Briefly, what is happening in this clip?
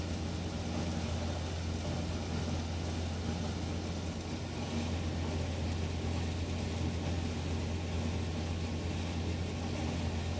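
Feed grinder grinding whole ear corn, cobs and all, running steadily at full load with a constant low hum and no change in pace.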